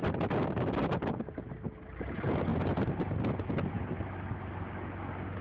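Maule M7 amphibious seaplane's engine and propeller running loud, heard from the cockpit as the floats speed across the water, with wind buffeting the microphone.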